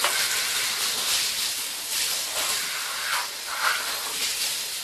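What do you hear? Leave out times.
Water spraying from a handheld shower head onto the bottom of a bathtub and its rubber bath mat: a steady hiss of spray that swells briefly now and then.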